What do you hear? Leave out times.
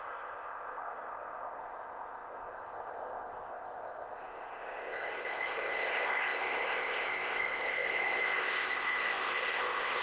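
Boeing 747 freighter jet engines.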